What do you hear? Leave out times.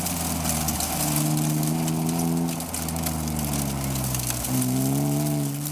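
BMW E36 M3's straight-six engine, heard from inside the cabin, repeatedly revving up and falling away as the car accelerates and brakes through an autocross course.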